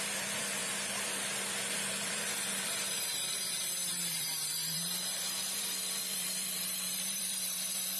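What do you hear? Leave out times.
A motor running with a steady hum over a loud hiss.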